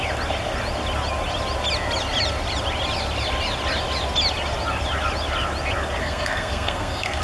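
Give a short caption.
Many birds chirping and chattering at once, a dense mix of short high calls throughout.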